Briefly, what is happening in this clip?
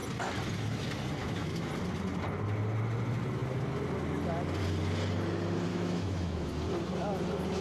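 Motorcycle engine running under way with a steady low hum.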